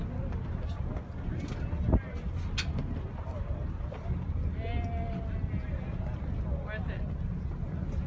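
Steady low rumble of a tour boat's engine, with wind on the microphone and faint passenger chatter.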